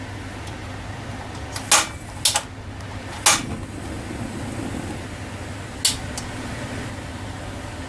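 A few short, sharp clicks or taps of kitchen items being handled, grouped between about one and a half and three and a half seconds in with one more a couple of seconds later, over a steady low hum.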